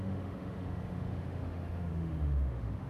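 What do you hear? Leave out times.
City street traffic, a steady rumble of vehicle engines.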